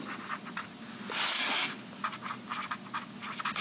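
Marker pen writing on paper: faint scratching strokes, with one longer, louder stroke about one and a half seconds in.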